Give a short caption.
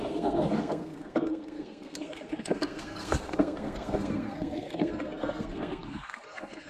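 Giant Reign E+ enduro e-mountain bike ridden down a trail: tyres rolling over dirt and roots, with the frame and chain rattling and many short knocks.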